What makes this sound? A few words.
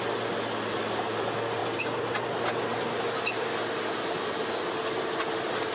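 bulldozer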